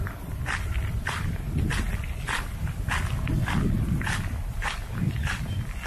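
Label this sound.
footsteps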